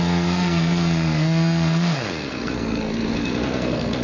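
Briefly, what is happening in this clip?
Stihl MS 460 two-stroke chainsaw cutting into a jackfruit trunk at its base.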